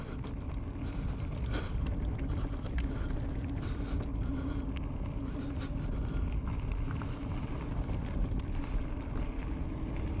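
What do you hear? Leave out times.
Wind buffeting the camera microphone while an electric mountain bike rolls along a dry dirt singletrack, with a steady hum under it and frequent sharp clicks and rattles from the tyres and bike over the rough trail.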